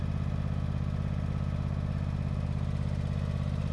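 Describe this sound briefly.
A small gasoline engine idling steadily.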